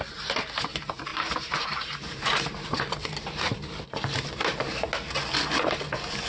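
Stiff brown kraft paper and cardboard packaging being handled and unfolded by hand: irregular rustling and crinkling with many sharp little clicks and scrapes.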